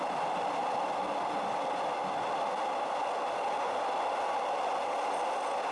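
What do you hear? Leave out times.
A passenger train running along the track, heard from aboard: steady, even running noise with no change in level.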